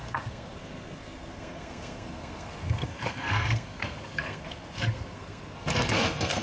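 Rubbing and scraping on a wooden board as a crusty bread sandwich and a ceramic plate are handled, with a short click about half a second in and the longest, loudest scrape about six seconds in.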